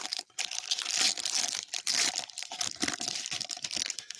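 Plastic cello-pack wrapper of a trading card pack being torn open and crinkled, a dense run of crackling that stops abruptly near the end.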